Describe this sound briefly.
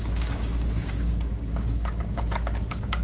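Scattered, irregular light clicks and taps from food being handled and seasoned, over a steady low hum.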